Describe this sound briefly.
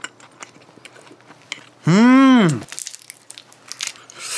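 Close-miked biting and chewing of a Lotus Biscoff doughnut, with many small crisp crunches. A few short hummed "mmm" sounds rise and fall in pitch between the chews.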